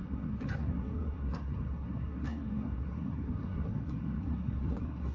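A hand mixing flour and water in a stainless steel bowl, with scattered sharp clicks and knocks of fingers against the metal; the loudest comes just after the start and another near the end. A steady low hum runs underneath.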